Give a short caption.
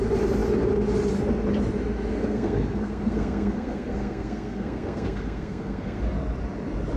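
Seoul Subway Line 2 train running, heard from inside the carriage: a steady rumble of wheels and running gear.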